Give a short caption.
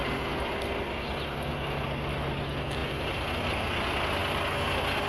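Heavy diesel engines of garbage trucks running steadily, with a constant hum.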